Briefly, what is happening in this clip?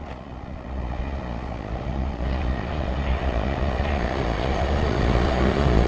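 Diesel-hauled freight train of open box wagons passing through a station. It builds as it approaches.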